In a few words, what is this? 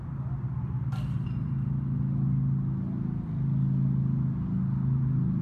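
engine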